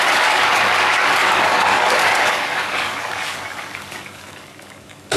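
Food sizzling in a hot pan, a steady hiss that fades away over the second half, followed by a single sharp knock near the end.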